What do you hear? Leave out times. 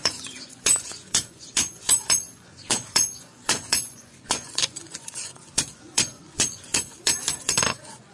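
Hand hammer striking a chisel held on leaf-spring steel laid on an anvil, cutting out the cleaver blank by hand.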